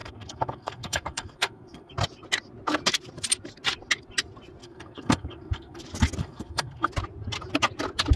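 Irregular clicks, clinks and light knocks of makeup brushes, cosmetic bottles and jars being picked up, moved and set down on a wooden shelf and into a wicker basket, with one sharper knock about six seconds in.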